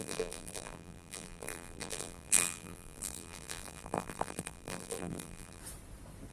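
Scattered faint clicks and taps in a quiet room, pets' claws and paws on a laminate floor, with one sharper tap about two and a half seconds in.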